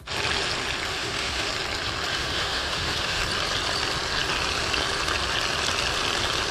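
Chicken pieces sizzling as they sauté in a pot, a steady sizzle that starts abruptly about half a second in and cuts off abruptly near the end.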